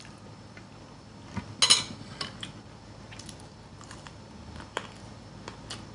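A metal fork clinks against the bowl in a short cluster of sharp clicks about two seconds in, the loudest sound, followed by scattered soft clicks of eating.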